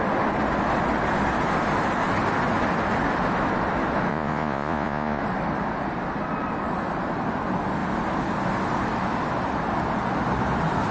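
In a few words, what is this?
traffic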